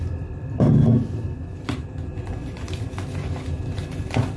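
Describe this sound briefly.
Warm water poured from a bowl onto herbal powder in a plastic tub.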